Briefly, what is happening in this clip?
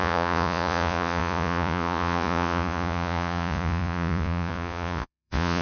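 Steady road traffic: cars passing on a city street, a continuous wash of tyre and engine noise.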